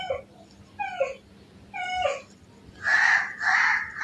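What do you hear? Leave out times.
Kittens mewing over and over.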